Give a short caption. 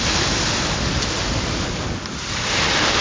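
Surf washing up a sandy beach.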